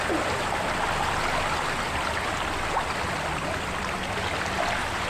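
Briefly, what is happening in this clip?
Flowing river water, a steady rushing hiss.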